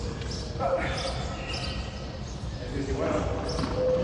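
A hard handball pelota being struck by hand and smacking off the frontón wall and floor in a rally, with voices.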